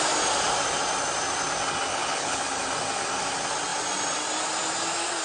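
WORX battery-powered electric chainsaw with a freshly sharpened chain cutting through a log, running at a steady pitch under load. Near the end the motor slows and winds down as the cut finishes.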